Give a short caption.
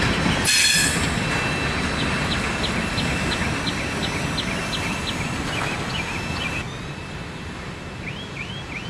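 A freight train's cars of covered hoppers, tank cars and boxcars rumble past on their wheels.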